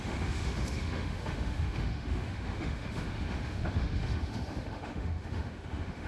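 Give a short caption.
Union Pacific oil train's tank cars rolling backward across a steel girder bridge: a steady low rumble of wheels on rail, with wheels clacking over the rail joints.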